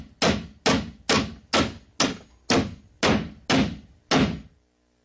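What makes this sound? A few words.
knocking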